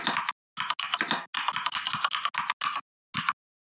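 Typing on a computer keyboard: quick runs of key clicks broken by short pauses, stopping shortly before the end.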